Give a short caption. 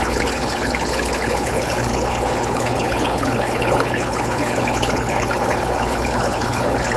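Aquarium pump and filter equipment running: a steady electric hum with water moving.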